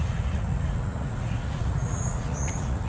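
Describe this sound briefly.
Outdoor ambience: insects trilling steadily at a high pitch over a low steady rumble.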